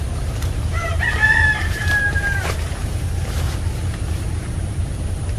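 A rooster crowing once: a call of about two seconds that rises into a long held note and cuts off sharply, over a steady low rumble.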